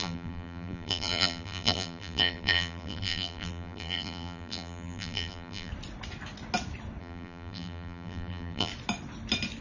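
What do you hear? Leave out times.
Eating by hand from a ceramic plate.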